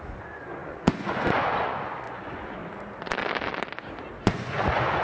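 Aerial firework shells bursting with two sharp bangs, about a second in and again near the end, each followed by a second or so of rushing noise. A short run of crackles comes between them.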